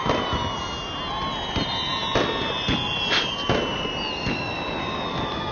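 Fireworks going off: long, slowly falling whistles over a string of sharp cracks and pops, roughly one every half second to a second.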